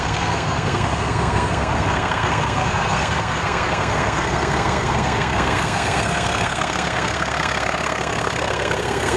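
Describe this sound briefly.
English Electric Class 37 diesel locomotive working hard under power as it approaches and passes close by.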